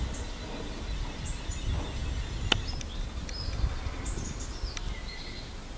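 Outdoor ambience: a low rumble with scattered short, high bird chirps, and a single sharp click about two and a half seconds in.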